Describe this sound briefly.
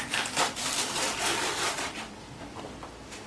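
Layers of a banana trunk being peeled apart by hand: a run of short tearing rasps as the fibrous sheaths come away.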